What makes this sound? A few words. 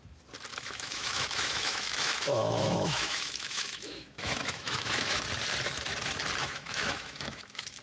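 paper wrapper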